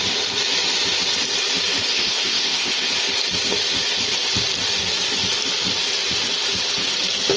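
Shredded carrot, cabbage and green capsicum sizzling in hot oil in a pan just after being tipped in, a steady hiss. A spatula knocks against the pan now and then, with a sharper knock near the end.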